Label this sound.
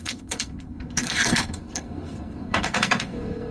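telephone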